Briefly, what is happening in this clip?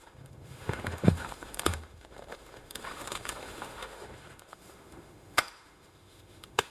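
Hultafors Hultan hatchet limbing a small dead sapling.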